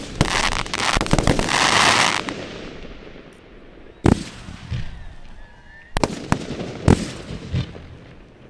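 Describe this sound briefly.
A fireworks display, with ground-fired multi-shot barrages launching and bursting.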